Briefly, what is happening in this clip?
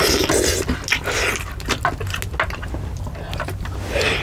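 Close-miked eating sounds of two people eating stew and fish by hand: mouth noises with many short sharp clicks.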